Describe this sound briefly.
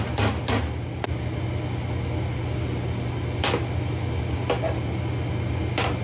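Hammer tapping repeatedly on a Yanmar 1500 tractor's front-axle portal housing, working its cover loose.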